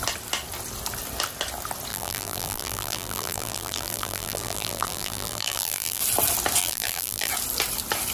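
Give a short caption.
Eggs sizzling in hot oil in a stainless steel wok, with a wooden spatula repeatedly scraping and knocking against the metal as it breaks the eggs into chunks.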